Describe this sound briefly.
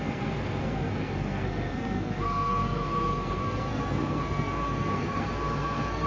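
2017 Komatsu FG50ATU-10 LPG forklift's engine running as the truck drives across a concrete floor, a steady low rumble.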